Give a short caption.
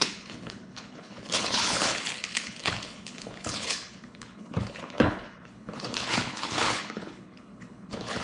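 Gift-wrapping paper being torn off a box and crumpled, in many irregular rips and crinkles, with a few dull knocks among them.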